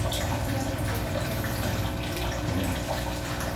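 Small aquarium air pump humming steadily, with soft watery trickling and scattered drips from the aerated hatching bottle.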